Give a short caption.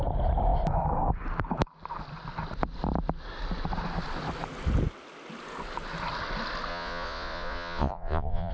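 Stream current rushing, heard muffled and bass-heavy from underwater through a submerged camera's housing, with a few scattered clicks and knocks.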